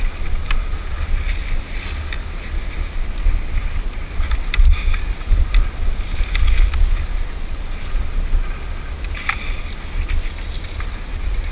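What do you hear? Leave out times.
Mountain bike riding fast down a dirt forest trail, heard from a helmet-mounted camera: a steady low rumble of wind and trail noise.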